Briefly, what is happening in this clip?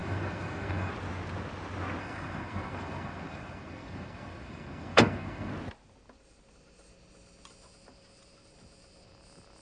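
Outdoor wind noise with a few small clicks.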